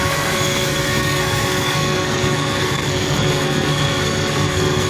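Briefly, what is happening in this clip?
Puffed-snack extruder production line running: a steady machine drone with several steady tones held over it.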